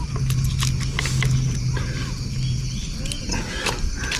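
Scattered light clicks and rattles of handling, from a plastic fish-lip gripper and a hooked lure being worked at a caught snapper's mouth. A low steady hum runs underneath for the first three seconds or so, then stops.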